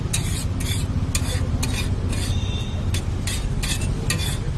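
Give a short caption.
Steel spatula scraping and stirring a hot chaat mixture on a flat steel griddle in rapid repeated strokes, with the food sizzling.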